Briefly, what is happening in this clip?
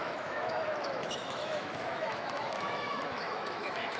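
A basketball bouncing on a court floor over steady chatter of many voices in a large hall.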